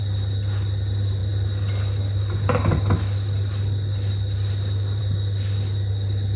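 Steady low electrical hum with a thin high whine over it, and soft rustling as hands press chicken pieces into dry flour breading, most clearly about two and a half seconds in.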